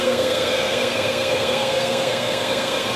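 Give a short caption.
1967 Readco welding positioner's power tilt drive running.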